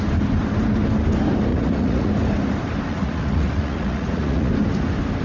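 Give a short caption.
Thunderstorm: rain falling steadily.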